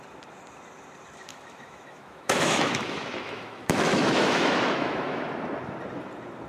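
Pro Fireworks Hammer Shell, a consumer aerial firework shell, fired from its mortar tube: a loud launch boom about two seconds in, then about a second and a half later the shell bursts with a sharp, louder bang whose echo rolls away over the next few seconds.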